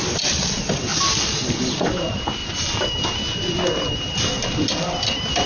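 Sausages sizzling faintly on a charcoal grill, with scattered sharp clicks of metal tongs against the grill grate as they are turned and lifted.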